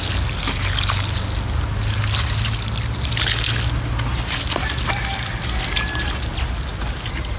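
Water pouring in a steady trickle from a large plastic jug onto loose soil, watering in freshly spread fertilizer. A single sharp click sounds about four and a half seconds in.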